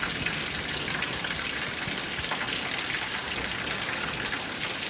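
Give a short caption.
Steady rain: a continuous hiss of falling drops with many small drop ticks scattered through it, at an even level throughout.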